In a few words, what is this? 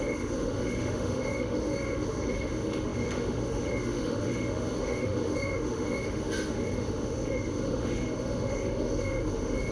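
machine hum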